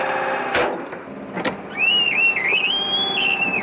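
A railway switch being thrown: the point mechanism runs with a steady hum and two sharp clicks, then the sliding switch blade gives a wavering, high metallic squeal for about two seconds.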